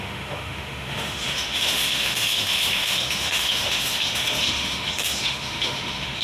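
Canola oil poured in a stream from a plastic bottle into a wok on a gas burner. The pour starts about a second in and runs on as a splashing, crackling patter in the pan.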